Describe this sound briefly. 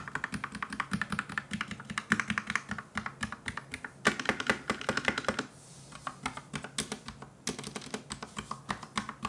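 Typing on a Vissles V84 V2 mechanical keyboard with its stock VS linear switches and PBT keycaps.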